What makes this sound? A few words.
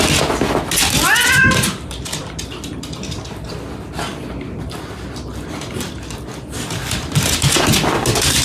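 cat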